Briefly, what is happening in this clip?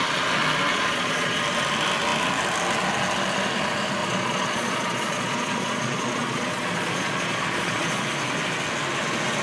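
Model railway train running on the track.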